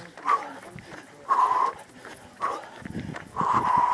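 A runner's heavy, rhythmic breathing, a hard exhale about once a second, with the light slap of running footsteps between breaths.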